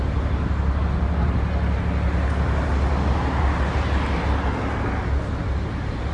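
Road traffic: engines and tyres running steadily, with a pickup truck passing close about three and a half seconds in.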